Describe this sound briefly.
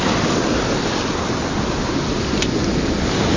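Rough sea surf breaking and washing up the beach in a loud, steady rush, with wind buffeting the microphone.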